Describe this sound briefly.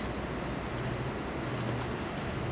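Boat engine running steadily with a low drone, over an even wash of water and wind noise.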